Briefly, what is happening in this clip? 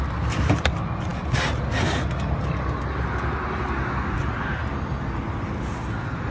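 Steady low machinery rumble from rooftop HVAC equipment.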